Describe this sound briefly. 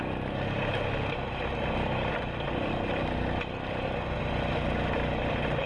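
ATV engine running steadily over the trail.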